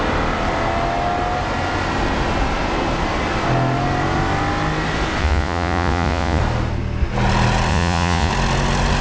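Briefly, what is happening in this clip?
Dinan-tuned BMW M550i's twin-turbo V8 running hard through its Dinan exhaust, pulling through the gears with the revs rising and dropping at each shift.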